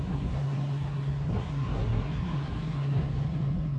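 Motorboat engine running steadily under way, a constant low drone, over the rush of wind and the boat's wake on the water.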